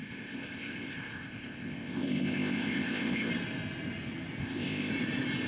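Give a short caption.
Double-decker passenger train running past on the rails: a continuous rumble with a hiss of wheel and rail noise that swells and eases a few times.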